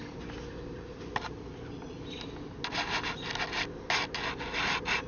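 Metal engine parts handled in an open crankcase while the camshaft gear is meshed with the crankshaft gear: a run of quick scraping clicks from about two and a half seconds in, over a steady low hum.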